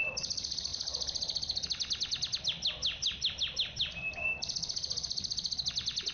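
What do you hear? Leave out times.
Canary singing continuously.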